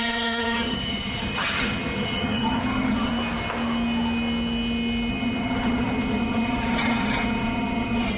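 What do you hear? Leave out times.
CNC router spindle running with a steady high whine as its bit machines a wooden post on a rotary device.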